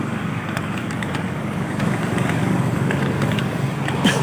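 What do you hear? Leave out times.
Steady city road traffic, cars and vans passing on a busy street.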